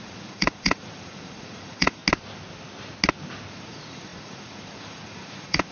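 Computer mouse clicking: six sharp clicks, two of them quick pairs like double-clicks, over faint room hiss.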